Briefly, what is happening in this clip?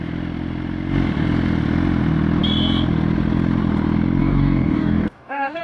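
BMW S1000RR inline-four engine running on the move.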